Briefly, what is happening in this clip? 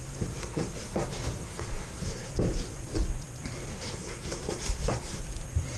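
Kitchen knife scraping and tapping against a cutting board as a zander fillet is skinned, in short irregular scrapes and small knocks.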